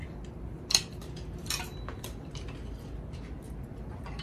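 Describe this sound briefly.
Wooden clothes hangers clicking and clacking against metal display rails as garments are moved along and taken off the racks: scattered light knocks.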